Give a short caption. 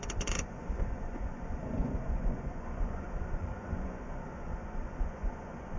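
Mazda RX-8's rotary engine idling while the car stands still, heard from inside the cabin as a steady low rumble.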